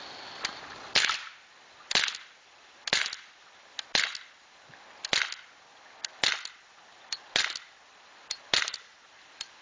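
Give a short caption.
Beretta PX4 Storm CO2 air pistol firing at a steady pace.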